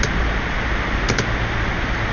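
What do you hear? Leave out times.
Computer keyboard keys tapped in short, irregular clusters of sharp clicks, as a planting component is nudged and rotated in the drawing.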